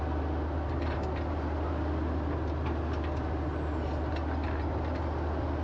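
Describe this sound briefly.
Bobcat E26 mini excavator's diesel engine running steadily under digging load, heard from inside the cab, with scattered clicks and knocks as the bucket works through rocky dirt.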